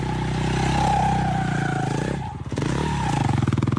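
Motorcycle engine revving under hard riding. The note drops off briefly a little past the middle, then picks up again with a fast, rasping pulse.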